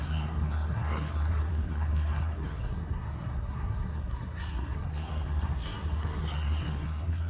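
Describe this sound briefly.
Small birds chirping.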